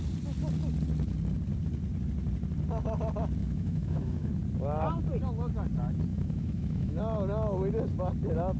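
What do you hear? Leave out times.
Can-Am Renegade XMR 1000R ATV's V-twin engine held at high revs, wheels spinning through deep mud.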